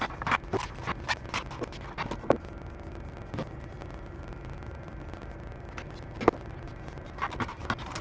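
Metal bar clamps and wooden boards knocking and clattering on a workbench during a glue-up: a quick run of clicks and knocks, then a few single knocks, then another cluster near the end.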